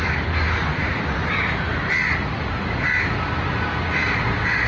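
Crows cawing, about seven short harsh caws at uneven intervals, over a steady low background rumble.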